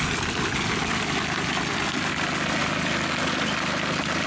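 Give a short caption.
Quarter-horsepower floating pond fountain running, its spray falling back onto the pond in a steady, unbroken rush.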